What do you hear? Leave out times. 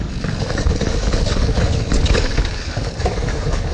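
Mountain bike riding over a rough trail: a continuous low rumble of tyres rolling on dirt and stones, broken by frequent clicks and knocks as the bike rattles over the bumps.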